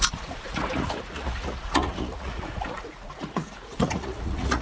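Wind buffeting the microphone in an open aluminium fishing boat, with a few sharp clicks and knocks from rods and reel being handled against the hull.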